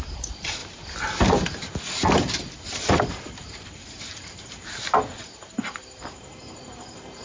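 Sawn wooden boards knocking against each other as a plank is shifted and lifted off a stack: a handful of separate wooden knocks, the loudest about two and three seconds in, with one more about five seconds in.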